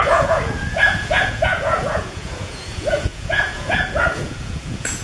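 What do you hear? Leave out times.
Macaque cries.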